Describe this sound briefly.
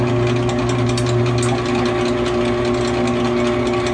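Small clicks and knocks of handling at the drill press.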